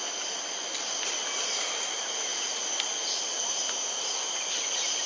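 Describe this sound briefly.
Steady insect chorus: several thin, continuous high-pitched tones over a constant background hiss.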